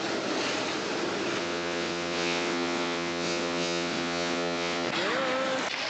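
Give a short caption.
Pressure washer spraying a steady, loud jet of water over a motorcycle.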